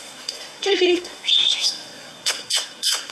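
Small pet parrots calling: a short high chirp about one and a half seconds in, then three sharp, quickly falling calls in quick succession near the end.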